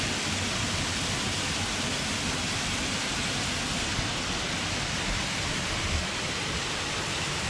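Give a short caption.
Steady rush of a small waterfall heard up close from behind and beside the falling water, as it pours onto rock and into a shallow pool; an even, unbroken wash of water noise.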